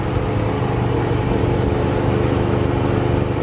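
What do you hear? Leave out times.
BMW 3 Series sedan's engine running at low speed as the car creeps into a parking space, a steady hum with a few held tones.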